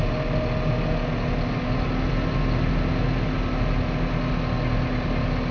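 Massey Ferguson 5600-series tractor's diesel engine running steadily as the tractor creeps forward, heard from inside the cab, with a steady low hum under it.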